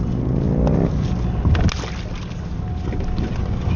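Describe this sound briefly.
A small electric motor hums steadily aboard a kayak.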